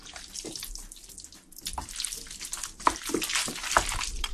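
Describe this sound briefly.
Chopsticks mixing thick black bean sauce into a bowl of jjajangmyeon noodles, making irregular wet, sticky sounds and small clicks.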